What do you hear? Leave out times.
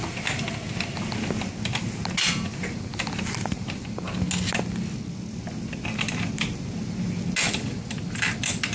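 Irregular clicks and taps from handling the Firefly handlebar's metal clamp and fittings while mounting it, with a few sharper clicks, over a steady low hum.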